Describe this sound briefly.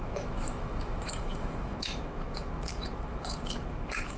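A person chewing and biting into a McDonald's chicken Prosperity Burger, with many small wet mouth clicks and smacks.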